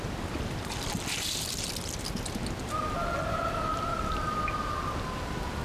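Water from a Haws watering can's rose falling onto soil in a steady, rain-like patter; the rose seems partly plugged.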